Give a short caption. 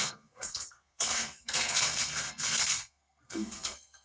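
Metal cutlery clattering and clinking as it is dropped into a dishwasher's cutlery basket, in irregular bursts of rattling.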